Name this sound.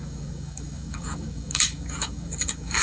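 paper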